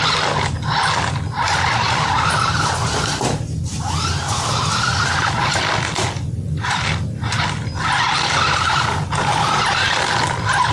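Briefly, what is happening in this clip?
Electric drive motors of a Revolt RC stunt car whining in repeated short bursts as it is driven, stopping and starting, its wheels rolling over stone paving.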